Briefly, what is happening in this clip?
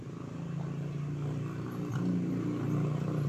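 A motor vehicle engine passing close by.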